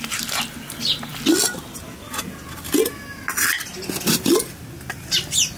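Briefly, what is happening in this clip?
Hands squishing and kneading raw duck meat with onions and spice paste in a steel bowl.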